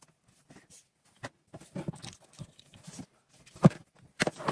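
Small parts of a Makita GA5030R angle grinder being handled during reassembly: scattered light clicks and taps of components and housing, with a sharper knock about four seconds in and a quick run of clicks near the end.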